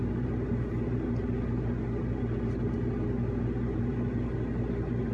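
An old air conditioner running: a steady, noisy hum made of several low tones, with a few faint clicks.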